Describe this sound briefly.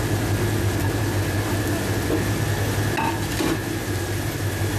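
Bell pepper and mushroom slices sizzling in a stainless steel pan on a gas burner, with a metal spoon clinking sharply against the pan several times as they are stirred.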